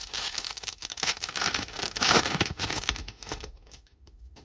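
Wrapper of a sealed baseball card pack being torn open and crinkled: a dense crackle lasting about three and a half seconds, loudest past the middle, then stopping.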